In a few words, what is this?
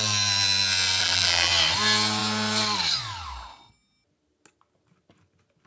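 mini saw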